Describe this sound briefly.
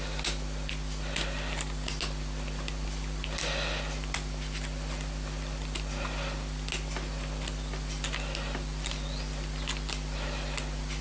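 Irregular light metallic clicks of small precision pliers working a tiny nut and screw on a rimless eyeglass frame as the loose nut is tightened, over a steady low hum.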